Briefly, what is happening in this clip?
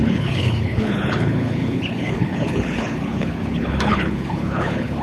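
A low, steady engine hum that slowly fades, with a few faint clicks.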